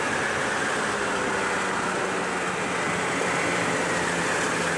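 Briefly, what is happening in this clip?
Peugeot Jet C-Tech 50cc scooter engine running under way.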